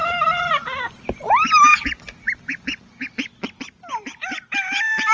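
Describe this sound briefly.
A young white duck calling: a long held call.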